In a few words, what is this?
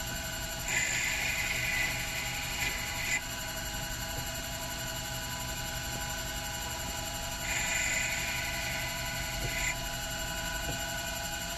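lathe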